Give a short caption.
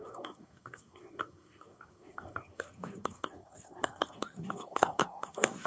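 A spoon stirring and tapping in a small plastic bowl of thick cereal porridge.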